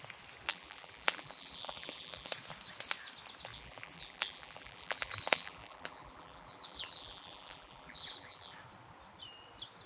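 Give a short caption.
Wood fire crackling and popping under an iron pan of berry compote at a rolling boil.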